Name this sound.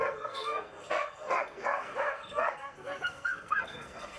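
dogs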